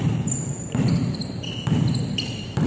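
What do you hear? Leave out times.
Basketball dribbled on a hardwood court.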